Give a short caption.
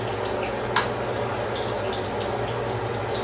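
Bread balls deep-frying in hot oil in a karahi over high heat, the oil sizzling steadily with many small pops and crackles as they turn brown.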